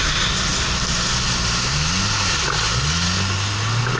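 Jet ski engine running at speed, its pitch rising and falling a few times with the throttle, under a steady rush of wind and spray.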